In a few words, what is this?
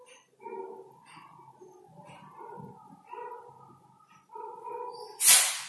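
whiteboard marker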